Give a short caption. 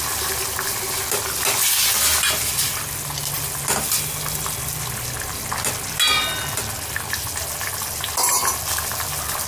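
Dal bubbling in a steel pot, with a steady seething and a few sharp pops.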